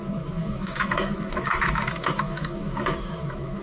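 A few faint, scattered clicks of a computer keyboard and mouse, keystroke shortcuts and button presses, over quiet room tone.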